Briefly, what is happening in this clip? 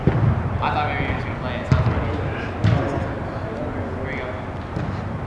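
Roundnet (Spikeball) ball being hit during a rally.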